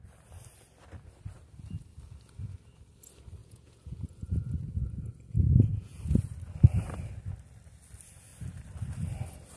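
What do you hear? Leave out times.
Clear plastic wrapping rustling and crinkling in irregular spells as it is handled and pulled off an evergreen grave blanket.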